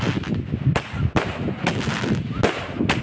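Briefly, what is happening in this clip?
A 70-shot fireworks cake firing shot after shot, each one launching and bursting overhead.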